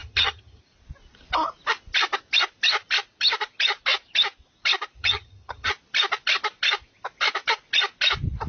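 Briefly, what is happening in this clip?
Chukar partridge calling.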